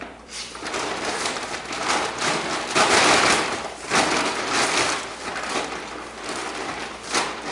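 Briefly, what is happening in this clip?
Empty plastic dog food bag crinkling and rustling as a dog noses inside it and pushes it across a concrete floor.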